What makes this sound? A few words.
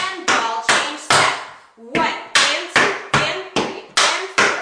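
tap shoes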